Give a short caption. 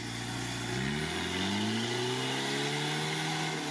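Engine of a modified UAZ 4x4 on large mud tyres being revved hard while it sits stuck in deep mud, with the wheels spinning. The revs climb and drop several times as the driver works the throttle.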